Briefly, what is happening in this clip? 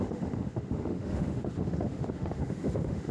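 Steady engine and road noise inside a moving bus.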